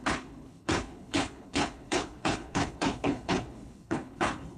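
Hammer blows on a timber wall frame, knocking a plywood-sheeted wall panel into a tight fit: about a dozen sharp strikes, quickening to about four a second in the middle, then slowing near the end.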